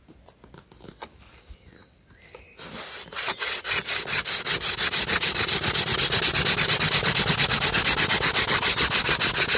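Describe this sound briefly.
A bird sings short warbled phrases, with a few light knocks.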